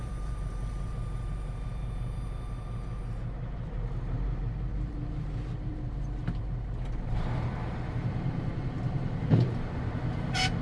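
Ford 8000 truck's engine running, heard from inside the cab; about seven and a half seconds in its sound changes and grows a little louder as the truck moves off. A single clunk comes about nine and a half seconds in, and a short hiss about a second later.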